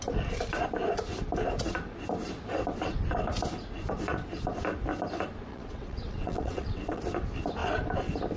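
Stone roller grinding dried red chillies and salt on a shil-pata grinding stone: repeated gritty stone-on-stone rubbing strokes, with a short pause about halfway through.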